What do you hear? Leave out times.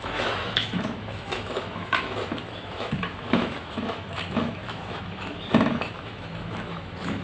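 Close-up eating by hand: wet chewing and lip smacking, with squelches of fingers mixing rice and curry on the plates.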